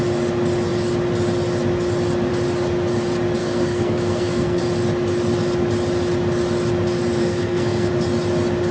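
Wood lathe running with a large maple bowl turning on it: a steady hum over an even, loud hiss, with a faint pulse in the hiss about twice a second.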